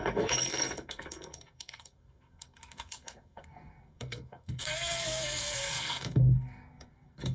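Milwaukee 12 V cordless impact driver running for about a second and a half, a steady whine sagging slightly in pitch as it runs a muffler screw in on a small two-stroke engine. Clicks of tools being handled come before it, and a thump right after it.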